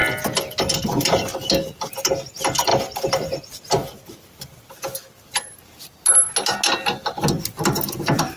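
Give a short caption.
Hand ratchet clicking as caliper bracket bolts are run down snug.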